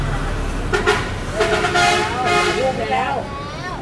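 Voices of people close by, loud and raised, with one voice's pitch sliding up and down in the second half.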